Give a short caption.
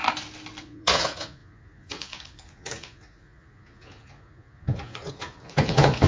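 Dillon RL550B progressive reloading press being worked by hand while loading .223: irregular bursts of metallic clanks and clicks from the handle strokes and press mechanism, with brass cases clinking.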